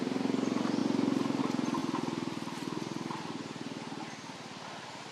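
A small engine running with a rapid, even pulsing that grows louder to a peak about half a second in, then fades away as it passes.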